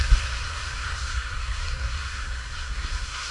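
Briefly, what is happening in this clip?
Wind buffeting the action-camera microphone over the hiss of water rushing and spraying under a kiteboard riding across choppy water.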